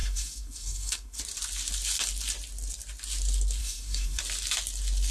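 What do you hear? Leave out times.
Plastic bubble wrap and packing tape being crinkled and pulled apart by hand, with scattered sharp crackles over a low steady hum.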